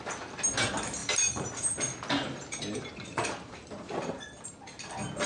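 Metal harness chains clinking and rattling in a run of sharp clinks as a team of draft horses is hitched to a forecart.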